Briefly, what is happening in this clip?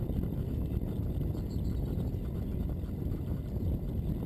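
Steady low rumble of wind and rolling noise on the microphone of a camera riding along on a moving bicycle over asphalt.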